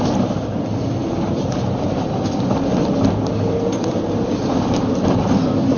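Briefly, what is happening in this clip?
Mercedes Sprinter minibus heard from inside while driving.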